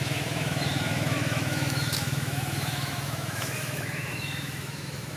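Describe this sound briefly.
Outdoor forest ambience.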